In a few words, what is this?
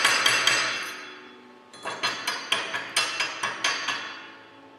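hammer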